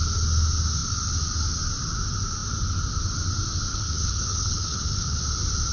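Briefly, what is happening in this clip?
Brood X periodical cicadas in full chorus: a steady, unbroken drone with a lower whirring layer and a higher hissing layer, over a low rumble.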